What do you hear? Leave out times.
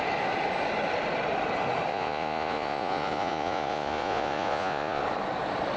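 1:14 scale RC Mercedes-Benz Actros tanker truck driving slowly, its sound module playing a steady diesel truck engine, heard over the constant noise of a busy exhibition hall.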